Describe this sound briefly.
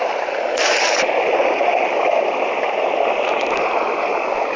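Mountain stream water running steadily.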